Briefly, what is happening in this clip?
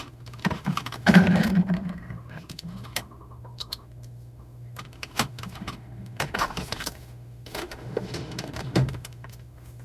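A small motorised craft machine runs with a steady whine.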